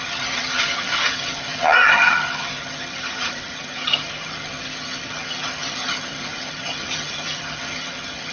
Nkorho Bush Lodge, Sabi Sand Game Reserve, Jackals sounds at night
Jackal sounds at Nkorho Bush Lodge at night.